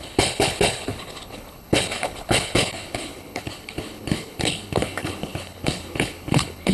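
Paintball markers firing: a dozen or so sharp pops in irregular bursts of two to four shots.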